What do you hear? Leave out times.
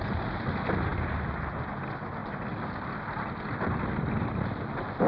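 Film battle soundtrack.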